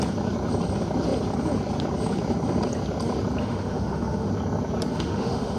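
A small boat's engine running steadily, an even low sound with no change in pace, with a few faint clicks over it.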